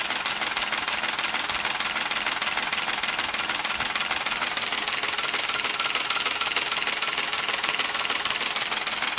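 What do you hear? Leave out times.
Homemade Otis Carr-style flying saucer model running, its rotor spinning against a brush commutator: a steady, rapid mechanical clatter and rattle.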